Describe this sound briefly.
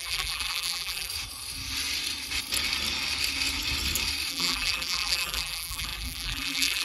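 Greenworks 80V cordless brushless tiller running.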